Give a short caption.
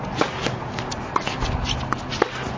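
Tennis ball struck by racquets in a rally on a hard court.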